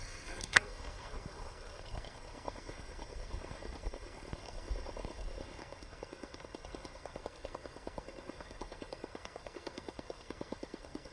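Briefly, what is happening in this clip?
A cast and retrieve with a fishing rod and reel.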